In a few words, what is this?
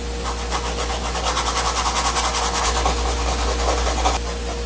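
paintbrush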